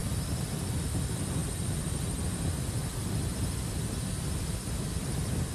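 Wind rushing and buffeting over a 360 camera's microphone held outside a car at highway speed, a heavy, fluttering rumble over steady road noise.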